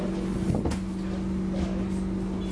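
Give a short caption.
Scania OmniCity double-decker bus under way, heard from the upper deck: the diesel engine and drivetrain give a steady hum.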